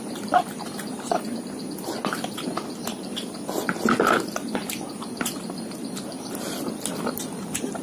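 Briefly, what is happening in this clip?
Close-up eating sounds: scattered light clicks of a spoon against a bowl, and chewing.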